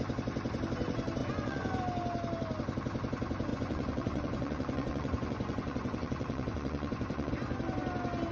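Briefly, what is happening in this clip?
Motorboat engine running steadily with a fast, even beat.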